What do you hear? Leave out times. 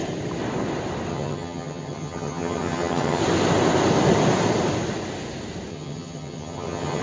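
Small sea waves breaking and washing up a pebble beach.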